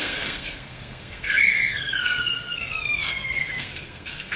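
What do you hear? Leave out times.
Drive-on platform car lift lowering a car.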